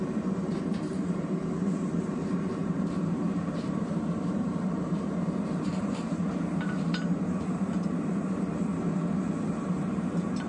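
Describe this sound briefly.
A hand hammer striking a hot rivet on a steel anvil in a continuous run of blows, peening it over to join the door knocker.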